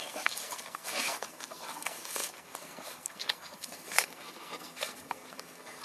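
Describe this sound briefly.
Boerboel puppies jostling and nursing at their mother.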